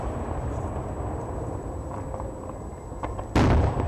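Aerial firework shells bursting. A loud boom dies away at the start, a steady low rumble runs between the booms, and a second loud boom comes about three and a half seconds in.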